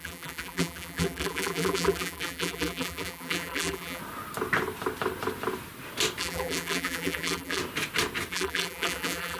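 Paintbrush dabbing and stippling acrylic paint onto gesso-coated paper taped to a board: irregular light taps, several a second, with a sharper knock about three and a half seconds in and a quicker run of taps in the second half.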